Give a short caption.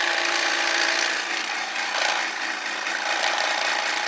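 Electric bench scroll saw cutting plywood, running steadily.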